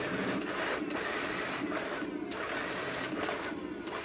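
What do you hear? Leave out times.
Heng Long 1/16 scale M41 Walker Bulldog RC tank's small electric drive motors and gearboxes whining as it crawls over rocks, with tracks knocking on stone.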